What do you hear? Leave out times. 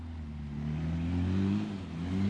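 Mitsubishi Lancer Evolution rally car's engine accelerating hard out of a hairpin. The revs rise and drop several times as it shifts up through the gears.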